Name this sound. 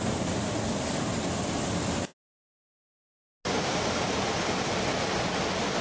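conveyor belt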